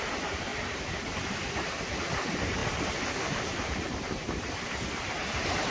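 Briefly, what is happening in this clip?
Wind buffeting the microphone over small Baltic Sea waves breaking on a sandy shore: a continuous, uneven rushing noise.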